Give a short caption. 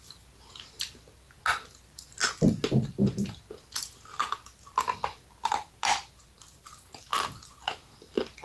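Teeth biting into a very hard lump of edible clay: sharp, scattered crunches with chewing between them.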